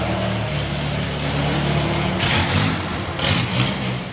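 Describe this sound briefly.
A modified car engine running, revved briefly a few times.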